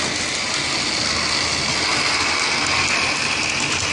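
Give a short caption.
Model streetcars running on a DCC-controlled tram layout: the steady whine and rattle of small electric motors and wheels on track, with a few sharp clicks.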